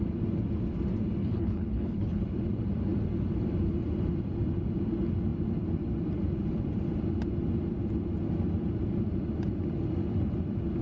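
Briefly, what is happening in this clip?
Steady low rumble inside a jet airliner's cabin as it taxis, the engines at idle thrust and the wheels rolling over the taxiway concrete.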